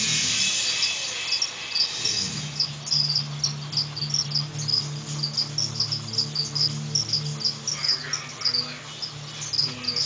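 Crickets chirping: a steady run of short, high chirps, about three a second. A low hum sits underneath through the middle.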